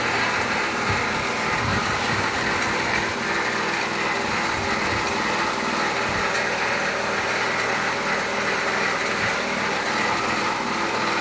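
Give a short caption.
Handheld heat gun running, a steady whirring blow of air that holds an even level throughout, with a few low knocks from handling.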